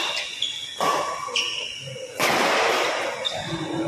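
Badminton rally on an indoor court: sharp racket strikes on the shuttlecock and short shoe squeaks on the court floor. About two and a half seconds in comes the loudest sound, a hard smack that rings out in the hall for about a second.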